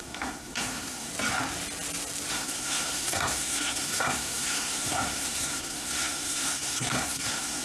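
Wooden spatula stirring sago-pearl khichdi in a frying pan, scraping through the pearls and against the pan about once a second over a steady sizzle as it simmers on low flame.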